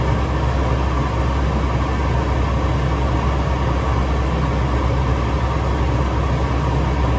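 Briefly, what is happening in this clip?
Steady rumbling hum and hiss from a gas stove under a simmering pot of kimchi stew.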